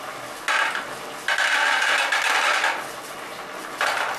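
Raw peanuts shaken out of a plastic bag into a stainless-steel bowl: the bag crinkles and the nuts clatter on the metal. This comes in several short bursts, the longest lasting about a second and a half in the middle.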